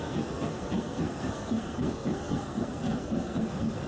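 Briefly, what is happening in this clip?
LNER B12 4-6-0 steam locomotive No 8572 working a train.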